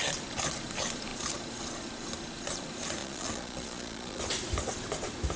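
Wire whisk stirring cocoa powder into condensed milk in a glass bowl: faint, soft rhythmic strokes, about two or three a second, with a couple of low bumps near the end.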